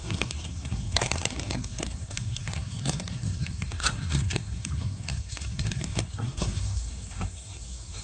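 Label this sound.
plastic bag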